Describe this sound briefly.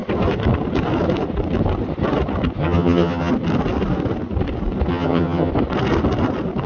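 Strong storm wind gusting and buffeting the microphone, a heavy rumbling noise that swells and dips.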